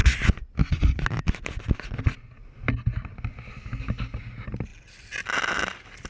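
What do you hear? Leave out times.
Scraping, rustling handling noise on a hand-held camera with many irregular knocks, as it is moved low through grass and brush.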